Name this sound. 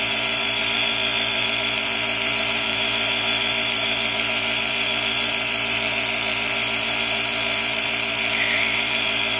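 nebulizer compressor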